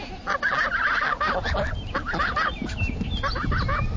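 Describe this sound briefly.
Domestic geese honking, many loud, harsh calls one after another.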